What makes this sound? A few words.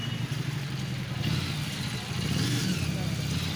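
motorcycle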